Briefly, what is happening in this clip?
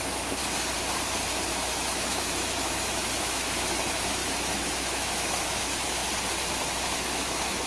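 A tubewell's discharge pipe pouring a thick, steady jet of water into a concrete tank, the water gushing and churning without a break. Under it runs the steady low hum of the tractor engine that drives the pump.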